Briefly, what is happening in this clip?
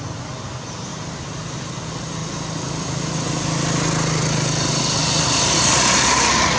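Road traffic: vehicles passing.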